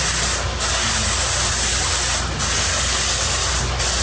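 Airbrush spraying paint: a steady hiss of air and paint, broken three times by brief gaps as the trigger is let off, a little before a second in, about halfway through and near the end.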